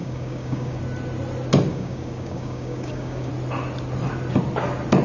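Heavy knife chopping rohu fish on a wooden chopping block: sharp knocks of the blade striking the block, two spaced well apart, then several in quicker succession near the end, over a steady low hum.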